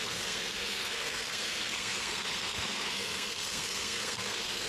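Food sizzling steadily as it fries in hot oil, an even hiss with no breaks.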